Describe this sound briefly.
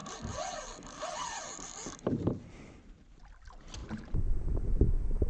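Kayaks on a river: water movement and knocks against the hulls.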